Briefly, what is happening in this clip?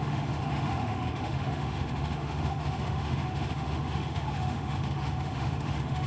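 Drag-racing car engines idling steadily, an even low rumble with no revving.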